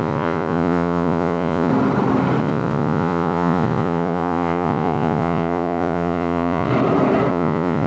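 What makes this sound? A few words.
traffic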